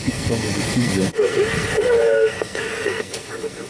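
People talking quietly in the background, over a steady hiss.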